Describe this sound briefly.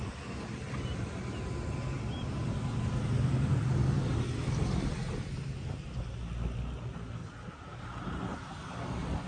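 Road traffic on a town street.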